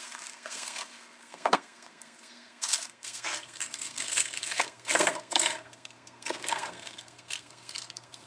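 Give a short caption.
Unpacking an instrument kit by hand: irregular rustling of plastic bags, paper and cardboard, with small metal parts clicking and clinking as they are set down on a wooden workbench.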